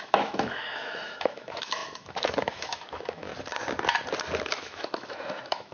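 Hands opening a cardboard retail box with a clear plastic lid: crinkling and rustling of the packaging, broken by many sharp clicks and taps.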